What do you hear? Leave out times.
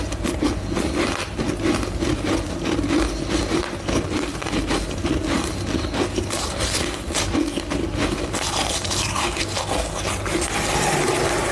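Close-miked crunching and chewing of shaved ice: a dense run of crisp crunches.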